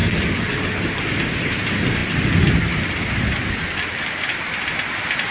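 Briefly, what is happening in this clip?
Stormy weather: a steady rain hiss with low rumbling swells.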